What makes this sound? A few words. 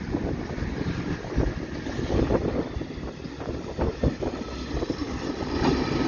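train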